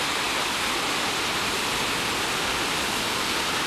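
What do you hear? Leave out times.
Heavy ocean surf breaking over a rocky lava shore, a steady roar of churning white water.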